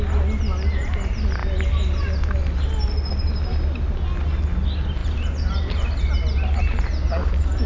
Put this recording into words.
spoken words, peacock screams, wind, bird